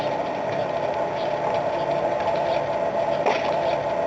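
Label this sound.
catcher's mitt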